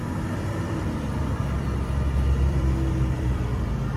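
A 2007 Mercedes-Benz CLK350's 3.5-litre V6 running as the car drives slowly past, its low hum growing slightly louder as it comes near.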